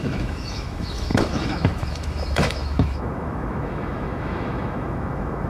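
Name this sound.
pops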